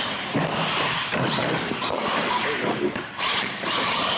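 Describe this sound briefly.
Radio-controlled monster truck doing a freestyle run on a concrete floor: its motor whines, rising and falling in pitch with the throttle, broken by repeated sharp knocks as it hits ramps, lands jumps and crashes.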